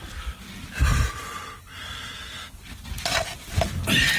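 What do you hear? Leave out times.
Hard breathing mixed with scraping and shuffling on rock and gravel, made by someone crawling through a low cave passage.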